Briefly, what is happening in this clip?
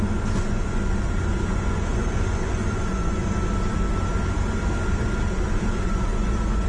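Double-decker bus driving along a road, heard from the upper deck inside.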